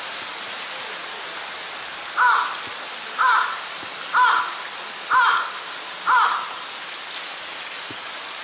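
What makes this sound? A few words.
crow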